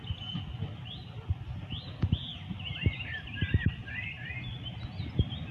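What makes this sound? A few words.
bird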